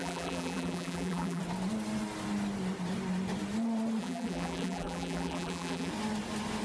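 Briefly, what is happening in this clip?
Renault Clio Cup race car engine running hard under racing load.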